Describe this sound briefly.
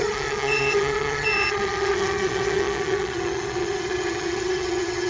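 Tricopter's three brushless motors (F80-1900KV on 4S, three-blade 6x4.5 props) whining steadily in flight.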